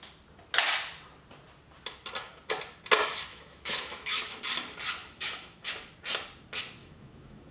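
Hand ratchet with a 3/8-inch Allen socket clicking as it tightens the air cleaner cover bolt, a run of short ratcheting strokes about three a second that stops about six and a half seconds in.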